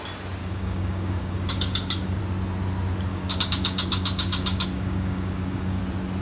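Bursts of rapid, evenly pulsed high chirping from a small animal calling at night, three times, the middle burst the longest, over a steady low hum.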